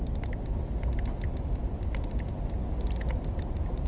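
Wind rumbling steadily on the microphone, with scattered light clicks and ticks over it as a spinning reel is cranked against a hooked fish.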